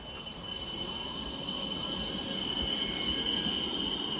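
A Helsinki low-floor articulated tram rolling past at a stop, its wheels squealing on the rails with a steady high-pitched squeal over running rumble. It grows louder toward the middle and eases slightly near the end.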